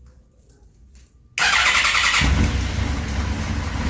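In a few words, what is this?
motorcycle engine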